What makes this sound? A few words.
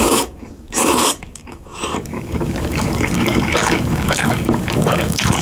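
eating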